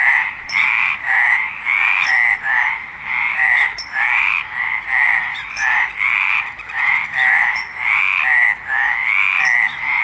Saint-Clément-des-Baleines, France - Midnight in St Clément